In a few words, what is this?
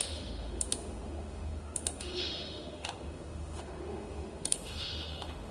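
computer mouse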